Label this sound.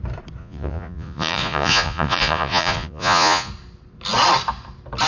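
ratchet wrench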